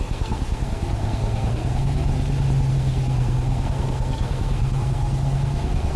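Low, rapidly pulsing engine of a vehicle running at slow speed, with a steady low hum that comes in about one and a half seconds in and fades near the end.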